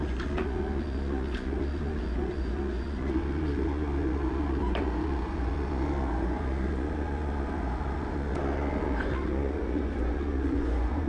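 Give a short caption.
Desktop vinyl cutter running with a steady motor hum that wavers in pitch, with a few light clicks.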